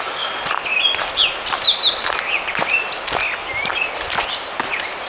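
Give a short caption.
Woodland birds singing and chirping.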